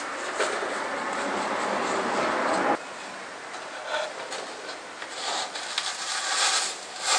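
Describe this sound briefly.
Dry, scratchy rubbing and scraping of rockwool propagation cubes as a wooden skewer is bored into them to make planting holes.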